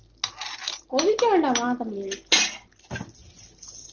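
Steel ladle stirring thick mutton curry in an aluminium pressure-cooker pot, scraping and clinking against the metal, with a sharp clink about two and a half seconds in.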